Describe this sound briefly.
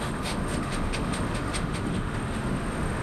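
Wind rushing in through an open car window, with road noise from the moving car, steady and loud throughout.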